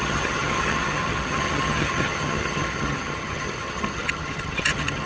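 Steady outdoor background rush with a hum in it, and a few short sharp clicks about three and a half and four and a half seconds in as a tape measure is pulled out and handled against a fish.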